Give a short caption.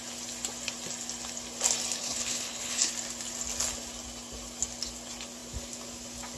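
Pork tocino slices frying in oil in a non-stick pan: a steady sizzle, with scattered clicks and scrapes of metal tongs against the pan as the cooked pieces are lifted out. A low steady hum runs underneath.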